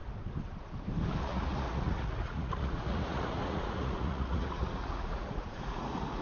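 Wind buffeting the microphone, a steady rushing noise with an unsteady low rumble, over lake water washing against the shore.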